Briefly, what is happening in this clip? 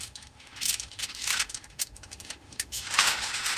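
A long strip of plastic window tint film crinkling and crackling faintly as it is handled and held against a windshield.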